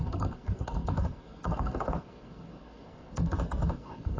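Typing on a computer keyboard: two runs of quick keystrokes with a pause of about a second between them.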